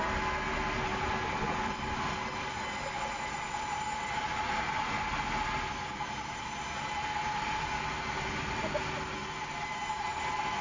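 Large sawmill band saw running steadily, a constant mechanical whine over a rushing noise.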